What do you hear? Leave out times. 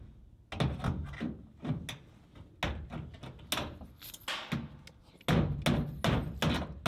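Steel building siding being scrubbed with a hand tool, repeated rubbing strokes over the metal to clean it so adhesive will stick.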